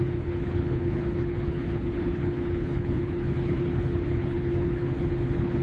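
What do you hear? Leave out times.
Jet airliner cabin noise while taxiing slowly to the gate: a steady rumble from the idling engines and cabin air, with a constant humming tone over it.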